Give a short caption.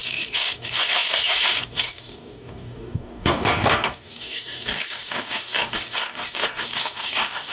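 Kitchen handling sounds.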